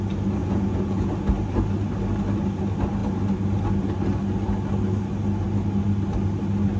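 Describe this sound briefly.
AEG Lavamat 76850 front-loading washing machine filling during a wash: water pours into the drum and splashes onto soapy laundry as the drum turns. A steady low hum runs under the water noise.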